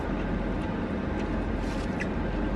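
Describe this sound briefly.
Steady low rumble inside a car's cabin while it sits parked with the engine running, with a few faint ticks over it.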